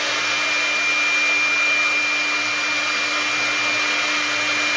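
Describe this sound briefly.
A 1995 Busellato Supereasy CNC router running: a steady, loud rushing whir of machinery.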